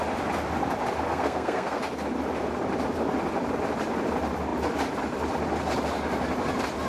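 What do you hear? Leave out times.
Meter-gauge passenger train running steadily, wheels clattering over the rail joints under a continuous rumble.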